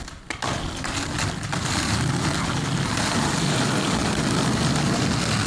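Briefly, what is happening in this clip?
Skateboard rolling on asphalt, its wheels making a steady low rumble, with repeated sharp clacks from the board.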